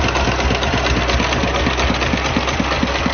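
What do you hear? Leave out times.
Single-cylinder diesel engine of a công nông farm truck running steadily, with a fast, even beat of firing strokes.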